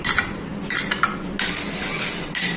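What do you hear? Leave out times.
A steel spoon and glass and steel bowls clinking and tapping as coriander leaves are spooned into a steel mixer-grinder jar: about seven short, separate clinks.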